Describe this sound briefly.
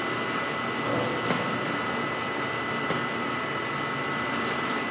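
Baumkuchen spit-roasting machine running, a steady mechanical hum with a few steady high whining tones as the cake turns on its spit.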